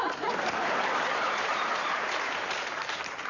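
Studio audience applauding, the clapping slowly dying down toward the end.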